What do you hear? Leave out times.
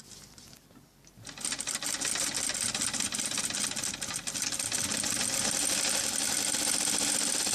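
Sewing machine stitching a welt-pocket strip onto jacket fabric.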